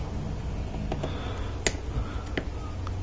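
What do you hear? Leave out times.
Sharp little clicks of LEGO Technic plastic parts being pressed together by hand, friction pins snapping into pin connectors: about five separate clicks.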